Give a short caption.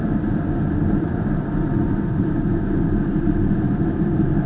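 Car engine and road noise heard from inside the cabin while driving, a steady low hum with no sudden events.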